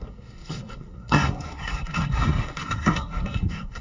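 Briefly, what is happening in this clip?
Rusty rear brake disc on an Audi A3 being twisted and rocked by hand to free it from the rusted hub, metal grating and scraping on rust.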